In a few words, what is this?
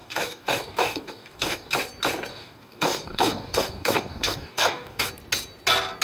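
wire brush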